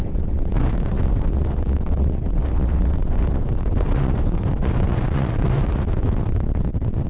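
Slowed-down, bass-boosted soundtrack: a loud, distorted low rumble with no clear pitch, clipping near full scale.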